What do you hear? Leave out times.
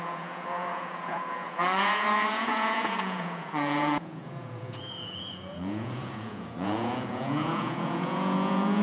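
Peugeot 206 RC rally car's 2.0-litre four-cylinder petrol engine revving hard as the car pulls away and runs through the gears, its pitch climbing and dropping again and again with each shift and lift.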